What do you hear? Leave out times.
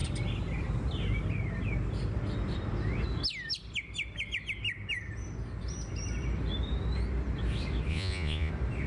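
Caged greater green leafbird (cucak ijo) singing in several bouts of rapid-fire chirping notes, the fast 'tembakan' runs, over a steady low rumble.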